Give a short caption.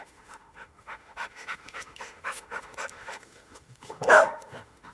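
Dogs playing tug-of-war, growling in play as they pull on a toy.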